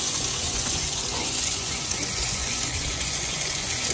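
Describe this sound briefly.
Chicken drumsticks sizzling on a grill grate, a steady even sizzle.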